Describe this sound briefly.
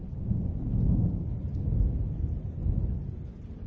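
Thunder rumbling over steady rain.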